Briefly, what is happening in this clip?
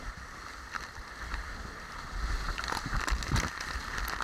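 Water rushing down a water slide as a rider slides through it, a steady splashing rush.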